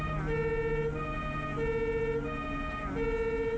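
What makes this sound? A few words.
siren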